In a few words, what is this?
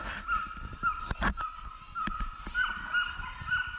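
dog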